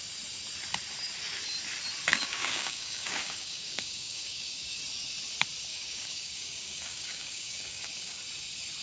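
Malabar spinach stems and leaves rustling and snapping as the plants are pulled up by hand: a handful of short, sharp crackles over a steady high hiss.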